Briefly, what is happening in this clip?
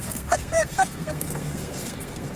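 Nearly month-old puppies whimpering and squeaking.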